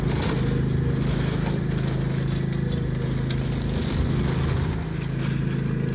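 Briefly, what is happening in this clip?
Rabbit RM983X mower's engine running steadily as its cutters chop through undergrowth and branches, with scattered cracks and snaps of breaking wood.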